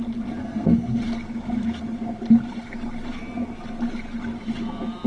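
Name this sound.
canoe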